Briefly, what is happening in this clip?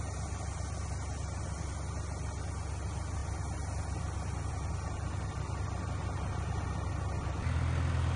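Heavy diesel engines running.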